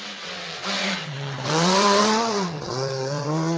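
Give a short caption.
Rally car engine approaching and sweeping through a hairpin.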